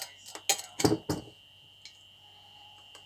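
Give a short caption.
Camping knife blade twisting and levering in a wine bottle's cork, giving scattered sharp clicks and knocks of steel against cork and the glass neck.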